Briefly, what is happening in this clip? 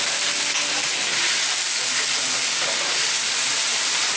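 Shucked oysters and chopped spring onions frying in hot oil in a wide black iron pan.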